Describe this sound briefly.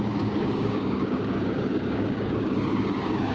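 Hitachi hydraulic excavator's diesel engine running steadily under load.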